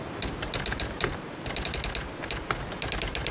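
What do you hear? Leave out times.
Typing on a keyboard.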